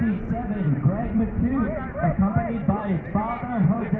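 Several voices calling out at once from youth soccer players and spectators, overlapping with no single clear speaker.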